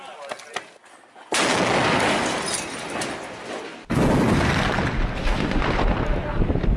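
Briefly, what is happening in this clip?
Rifle gunfire.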